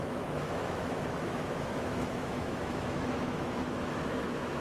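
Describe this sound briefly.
Interior of a Montreal Metro MR-73 rubber-tyred subway car running between stations: a loud, steady rolling noise from the tyres and running gear, with a low steady hum underneath.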